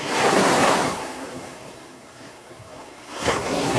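Small waves washing up on a sandy beach, the surf swelling twice, once at the start and again near the end.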